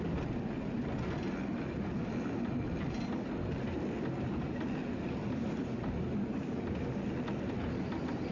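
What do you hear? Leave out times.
Car of the water-balanced Lynton & Lynmouth cliff railway funicular running along its steep track: a steady rumble of wheels on rails.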